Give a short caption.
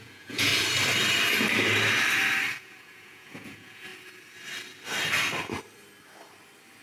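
Stainless steel pizza cone oven door being unlatched and opened.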